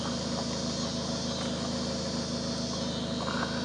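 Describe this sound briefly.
A car engine idling steadily under a hiss of outdoor background noise.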